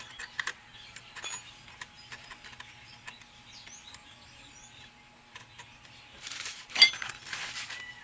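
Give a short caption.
Scattered metallic clicks and clinks of hand tools and the shift-linkage parts being fitted by hand.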